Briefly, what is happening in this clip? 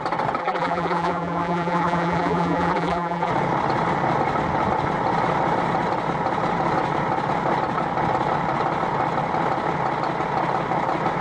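A Prevost H3-45 motorcoach's diesel engine running steadily just after a cold start while pouring heavy smoke.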